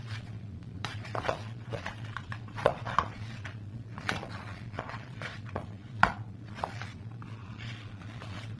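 Scissors cutting into a paper-pulp egg tray: irregular snips and crunches of varying loudness, one sharp snip about two-thirds of the way through. A low steady hum runs underneath.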